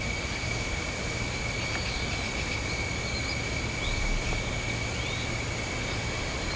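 Jungle insects droning steadily on one high note, with a few short rising chirps now and then.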